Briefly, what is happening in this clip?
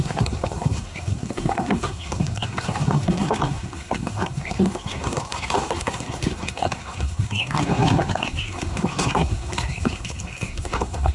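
A brood of ducklings scrambling and pattering over a plastic brooder ledge and bedding, giving many small taps and scratches, with soft peeping now and then.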